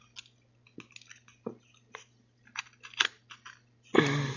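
Small plastic model train car parts clicking and tapping as they are handled and pressed together, in short irregular ticks. About four seconds in there is a brief, louder noise.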